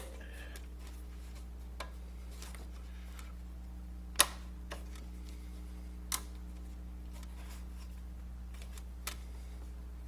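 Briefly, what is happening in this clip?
About ten sharp metallic clicks and taps, spaced irregularly, from hand tools and parts being worked at the serpentine belt tensioner of a stopped engine. Under them runs a steady low hum.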